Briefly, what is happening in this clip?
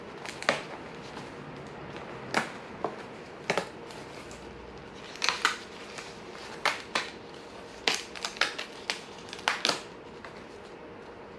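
Parts being pressed and popped out of a painted die-cut hacomo cardboard kit sheet by hand.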